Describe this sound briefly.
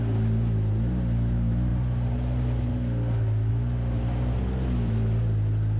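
Side-by-side UTV engine running at low trail speed.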